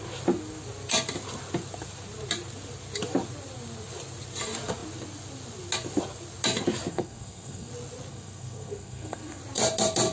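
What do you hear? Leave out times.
Slotted plastic spatula stirring cooked rice in a multicooker's inner pot: soft scraping with scattered light clicks.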